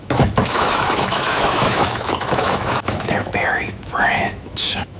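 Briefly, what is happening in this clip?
A man whispering and making close-up mouth sounds while eating french fries.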